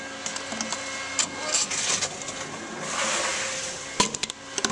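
Tomra T-53 reverse vending machine running as it takes in a plastic bottle: a motor hum with clicks and rattles, a burst of hiss and clatter about three seconds in, and two sharp knocks near the end.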